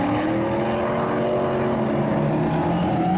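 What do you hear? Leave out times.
Several drift cars' engines revving hard and easing off, their overlapping pitches rising and falling as the cars slide through a corner together, over the squeal of tyres skidding sideways.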